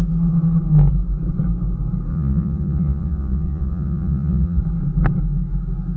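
Car interior while driving: steady engine and road rumble, with a few short sharp knocks, one near the start and a clear one about five seconds in.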